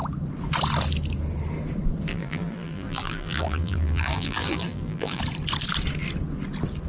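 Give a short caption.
Small splashes and sloshing in shallow water as a hooked chain pickerel thrashes near the bank.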